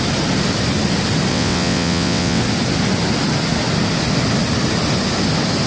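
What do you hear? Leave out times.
Steady rush of fast-flowing river water, an even roar that holds unchanged throughout.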